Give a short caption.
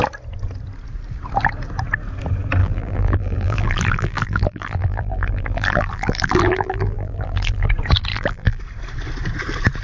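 Water sloshing and splashing around a camera held at the waterline against a boat hull, with sharp knocks scattered throughout and a steady low rumble underneath.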